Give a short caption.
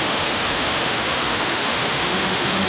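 Waterfall in heavy flow, swollen and overflowing, with a steady rush of water pouring over rocks and churning down a boulder-strewn stream bed.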